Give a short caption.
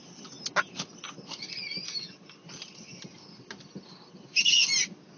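Small clicks and knocks of a carburetor being handled and pushed into place on a motorcycle engine's intake.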